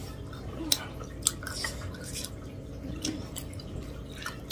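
Close-up wet eating sounds: chewing and lip smacks as curry is eaten by hand, heard as a string of sharp, irregular clicks over a steady low hum.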